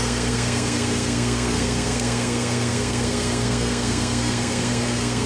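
Steady hiss with a low electrical hum and no distinct event, apart from one faint tick about two seconds in.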